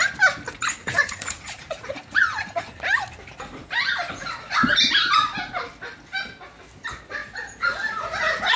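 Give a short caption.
F1 cockapoo puppies (cocker spaniel × miniature poodle) making small, high play noises in short bursts as they play together, with claws clicking on a hardwood floor.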